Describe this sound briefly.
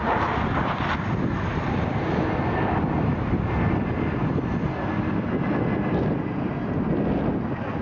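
Airbus A320neo airliner's jet engines on approach to land, a steady jet rumble with wind buffeting the microphone.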